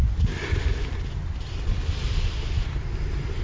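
Wind buffeting a phone microphone outdoors: a low, uneven rumble with a faint hiss.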